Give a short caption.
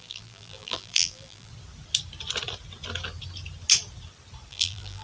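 Hands working a seam of woven plastic matting.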